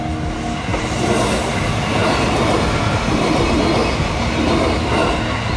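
JR Ome Line E233-series electric train passing close by across a level crossing: a rush of wheel and running noise that swells about a second in and holds loud.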